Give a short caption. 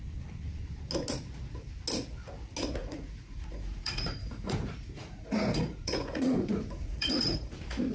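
Metal lathe: scattered light metallic clicks and knocks as the four-jaw chuck is turned and set by hand.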